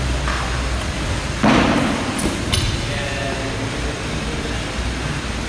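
Barbell gear being handled: a heavy thud about one and a half seconds in, then a sharp metallic clink with a brief ring about a second later, from a steel spring clip collar on a barbell sleeve loaded with rubber bumper plates.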